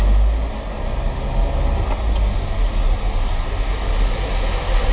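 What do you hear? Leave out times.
Automatic car wash machinery running with a steady low rumble.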